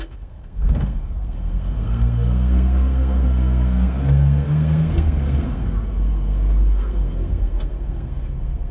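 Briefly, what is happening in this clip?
Keys jangling and clicking.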